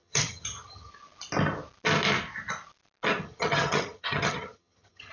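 Plastic K'nex pieces clicking and rattling as they are handled, pulled from a pile and snapped together: a sharp click near the start, then several short bursts of clatter.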